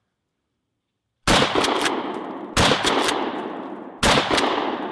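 A 12-gauge pump-action shotgun fires three rounds of #4 buckshot, about a second and a half apart, each loud blast fading out over more than a second.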